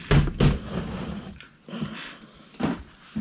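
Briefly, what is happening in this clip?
Plastic Lego pieces and a part-built Technic model being handled on a table.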